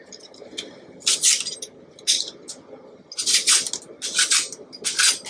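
A handheld vegetable peeler scraping the skin off a Granny Smith apple in short strokes, five or six of them, coming quicker in the second half.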